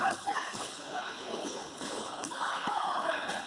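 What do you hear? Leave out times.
Children's voices and shouts overlapping in a gym hall, with a ball bouncing and thudding on the floor now and then.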